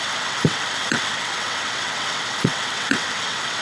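Computer mouse button clicked and dragged twice: each time a dull click on the press, then a sharper click about half a second later on the release.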